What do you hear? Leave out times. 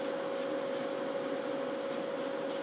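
Aerosol spray can of Tamiya TS-50 Mica Blue hissing as the color coat goes on.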